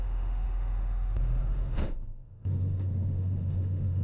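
Farm tractor engine running with a steady low drone. About halfway through there is a single sharp knock and a brief dip, then a steadier, stronger engine drone.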